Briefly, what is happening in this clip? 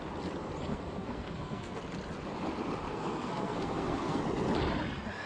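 Surf and wind buffeting the microphone as a kayak comes in to land through the waves.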